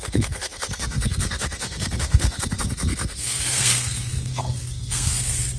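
Garlic being grated on a metal box grater over a metal bowl: rapid, even scraping strokes, turning into longer hissing scrapes about halfway through, when a low steady hum comes in.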